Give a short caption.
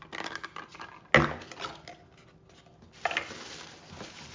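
Bubble wrap and plastic packaging crinkling as items are unwrapped, in two long stretches, with scattered clicks and knocks of hard plastic pieces being handled.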